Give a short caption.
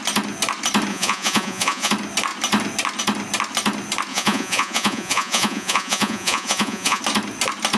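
Eminence 6K projectile sizer running, with a fast, regular mechanical clicking as its punch and transfer bar push .38 Special semi-wadcutter bullets through the sizing die, over a steady high whine from its motor drive.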